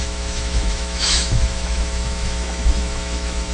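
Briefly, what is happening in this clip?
Low room rumble with a faint steady electrical hum, and a few scattered knocks and clicks as people get up from a table and move around it.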